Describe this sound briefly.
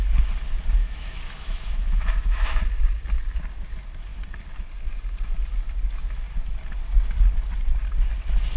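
Wind buffeting the microphone of a bike-mounted action camera while a mountain bike's tyres roll over a gravel singletrack.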